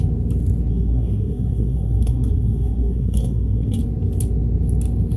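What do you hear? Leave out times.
Nylon pantyhose being pulled and rubbed through a sewing machine's upper thread tension discs to clean them, making short, irregular scraping and rustling sounds over a steady low hum.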